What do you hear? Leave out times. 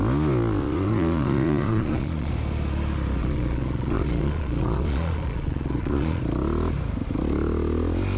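Dirt bike engine being ridden hard, its pitch rising and dropping again and again as the throttle is opened and closed.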